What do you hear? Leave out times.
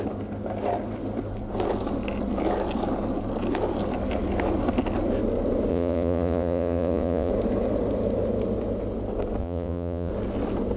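Longboard wheels rolling on pavement: a continuous rough rumble with scattered sharp clacks.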